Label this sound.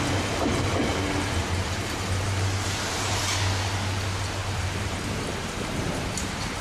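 train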